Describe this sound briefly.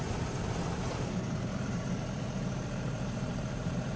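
John Deere 5405 CRDI tractor's 2.9-litre turbo-intercooled diesel running steadily under load at around 1700–1800 rpm in creeper gear. It drives a 42-blade Shaktiman Tusker rotary tiller through the PTO as it chops and churns banana plants, a dense, even noise over a steady engine hum.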